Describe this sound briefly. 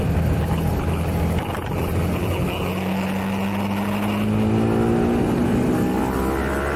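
BMW G310R's single-cylinder engine running as the motorcycle is ridden.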